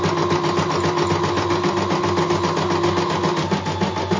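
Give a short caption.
CNY E900 computerised embroidery machine stitching a design: a fast, steady run of needle strokes over a motor whine. The whine shifts up and down in pitch several times as the stitching speed changes.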